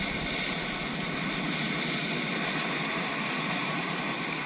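Ocean surf surging and washing through a narrow channel between rocks, a steady rushing hiss of water that swells about half a second in and again around two seconds in.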